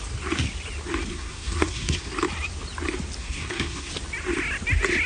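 Burchell's zebra grazing: short crunching bites and chews of grass in a steady rhythm of about two a second. Birds call in the background, most clearly near the end.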